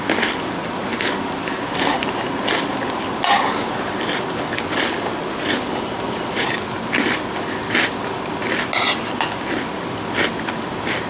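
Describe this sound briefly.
Close-up eating sounds: a metal spoon scraping and clicking against a plastic bowl of ice cream, with chewing and mouth sounds, as a string of short, sharp clicks.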